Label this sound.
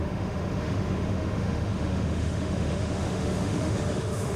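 freight train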